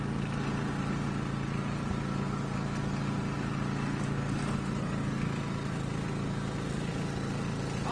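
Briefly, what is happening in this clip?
Ride-on lawn mower engine running at a steady speed while the mower is driven over grass.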